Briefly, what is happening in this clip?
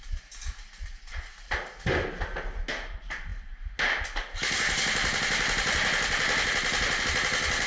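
Airsoft electric gun firing on full auto inside a corrugated steel shipping container. Short separate bursts come first.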